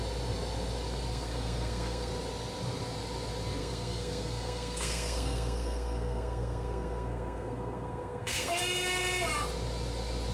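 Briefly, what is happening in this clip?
Metro-North M7 electric railcar running, heard inside its small restroom: a steady low rumble with a constant hum.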